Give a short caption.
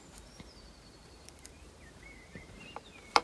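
A few light clicks and ticks of copper wire being handled between the fingers.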